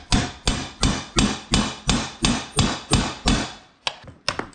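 Hammer striking a pin punch, metal on metal, driving the roll pin out of an NP435 transmission's third/fourth shift fork. About eleven steady blows, about three a second, then a few lighter taps near the end.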